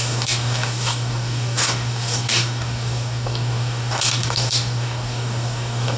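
A metallic anti-static plastic bag crinkling and crackling as it is handled, in short sharp crackles, the loudest cluster about four seconds in. A steady low hum runs underneath.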